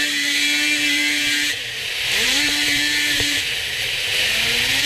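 Snowmobile engine revving hard under repeated throttle: three times it climbs quickly to a high steady pitch and holds for a second or more before dropping back. A loud hiss runs under it throughout.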